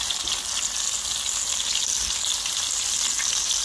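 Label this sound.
deep frying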